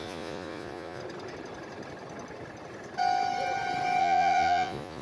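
A vehicle horn sounding one steady honk of nearly two seconds, starting about three seconds in, over street background noise.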